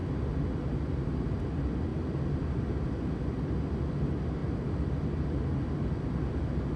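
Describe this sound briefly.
Steady low rumble of an Airbus A320 airliner's engines and airflow, holding an even level.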